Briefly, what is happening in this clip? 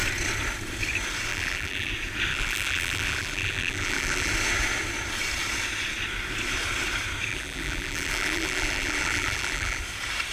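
Wind buffeting a moving action-camera microphone during a ski descent, a steady low rumble, with the hiss of skis scraping over packed snow that swells and fades with the turns.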